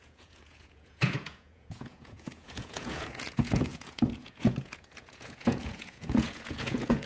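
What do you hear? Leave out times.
Plastic wrapping and cardboard packaging being handled and crinkled as parts are taken out of a shipping box.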